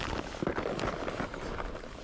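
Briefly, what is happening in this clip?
Close handling noise from fishing gear: an irregular run of clicks, knocks and rustles.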